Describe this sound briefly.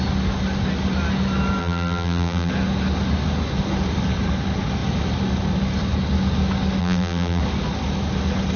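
Steady low hum of ferry diesel engines, with no change in pitch or level.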